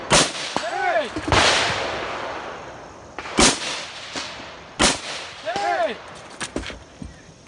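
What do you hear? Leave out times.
Gunshots from a competitor firing a 3-gun stage.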